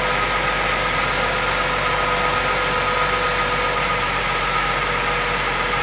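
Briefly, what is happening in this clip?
Diesel dump truck engine running steadily at idle while the hydraulic hoist raises the dump body, with a steady tone over the engine note.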